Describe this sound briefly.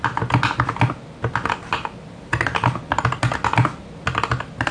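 Slow typing on a GK61X 60% mechanical keyboard with lubed and filmed Gateron Red Ink V2 linear switches, a stainless steel plate, a plastic case and DSA keycaps, set on a bare desk with no mat.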